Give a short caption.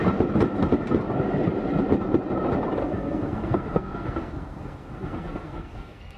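Steam-hauled passenger coaches pass close by, wheels clicking rapidly over the rail joints.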